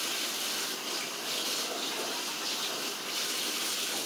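Kitchen tap running water while a batter spoon is rinsed clean, the flow shut off near the end.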